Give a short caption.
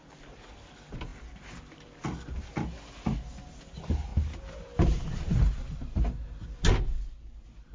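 A series of knocks and clicks from the forklift cab.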